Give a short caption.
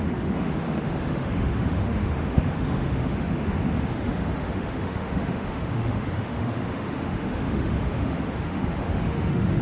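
Heavy rain falling steadily.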